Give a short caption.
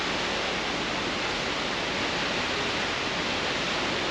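Wind and sea surf.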